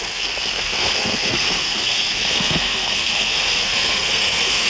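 Rockslide coming down a forested slope onto a gravel road: a steady rushing hiss of falling rock and debris, building about a second in, with a few low thuds.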